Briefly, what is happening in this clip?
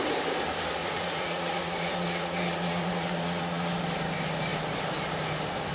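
Freight train of tank wagons, hauled by an ET22 electric locomotive, rolling past on the rails.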